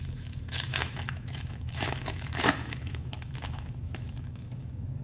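Foil wrapper of a baseball card pack being torn open and crinkled by hand, in uneven crackling bursts that are busiest in the first three seconds and then quieter.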